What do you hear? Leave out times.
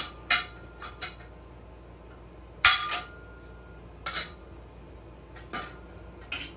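Steel tubes and fittings of an adjustable jack post clinking and clanking as they are handled and set, a scattered series of sharp metallic knocks, some ringing briefly.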